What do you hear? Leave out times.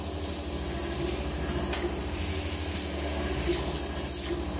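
Vibratory bowl feeder running: a steady mechanical hum under a constant hiss, with flat gaskets rattling and sliding along the stainless track and scattered light clicks as parts are moved along and dropped off.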